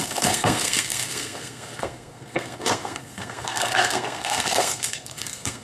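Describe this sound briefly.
Crinkling and tearing of trading-card packs and cardboard box packaging being handled and opened, in scattered bursts of rustling with small clicks.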